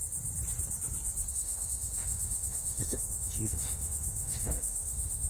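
Insects singing in a steady high-pitched chorus, a fast pulsing buzz, over a low rumble.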